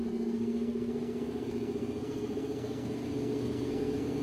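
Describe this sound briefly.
Nissan 240SX (S14) engine running steadily, just brought back to life after a no-start caused by a blown fuel pump fuse.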